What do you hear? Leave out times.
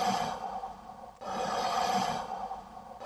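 A man breathing.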